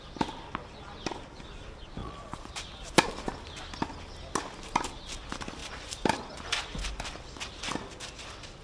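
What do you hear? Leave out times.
Tennis balls struck by racquets and bouncing on a clay court during a warm-up rally.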